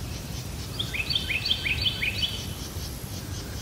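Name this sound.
bird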